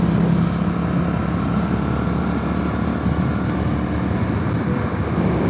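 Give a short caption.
Motorcycle engine running steadily at highway cruising speed, a steady drone with wind noise over it.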